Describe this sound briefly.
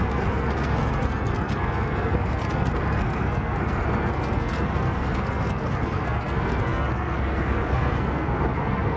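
Steady cabin noise of an Airbus A319 in cruise: an even rush of airflow and engine drone, with a few faint clicks.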